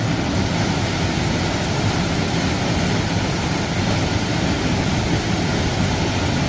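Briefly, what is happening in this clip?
A waterfall about 20 m high pouring into a rock plunge pool: a loud, steady rush of falling water that never changes.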